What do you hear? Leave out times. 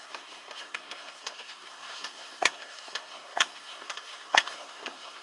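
Scattered light clicks and taps of hands shaping dough balls and setting them on large metal trays.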